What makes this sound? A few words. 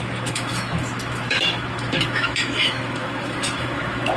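cutlery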